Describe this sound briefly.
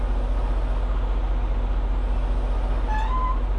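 Steady road and engine rumble inside a moving vehicle, heaviest in the deep low end, with a few brief clicks and a couple of faint high chirps.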